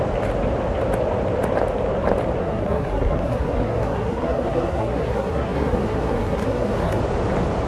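A steady rushing noise at an even level throughout, with faint light ticks over it.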